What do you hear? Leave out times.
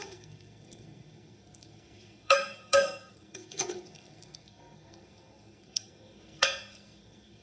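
Metal serving spoon knocking and clinking against an aluminium pot and a non-stick pan while spooning cooked chicken onto a layer of rice: about seven irregular knocks, a couple with a short metallic ring.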